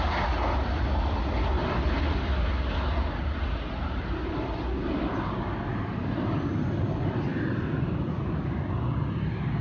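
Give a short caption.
Hawker 800XP business jet's twin turbofans at takeoff power.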